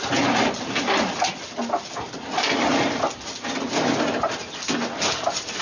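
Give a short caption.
Chickens clucking.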